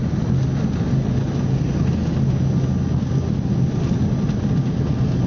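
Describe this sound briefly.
Steady cabin noise inside an Embraer ERJ-145 regional jet taxiing, with its Rolls-Royce AE 3007 turbofans at idle: an even low rumble with a constant low hum and no rise in power.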